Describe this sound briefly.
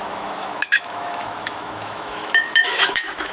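Utensils and dishes clinking and knocking irregularly against cookware while food is prepared, over a steady hiss.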